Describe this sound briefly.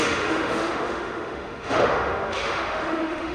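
Inline hockey play echoing in a large hall: several sharp knocks and thuds of sticks and puck against the boards and floor.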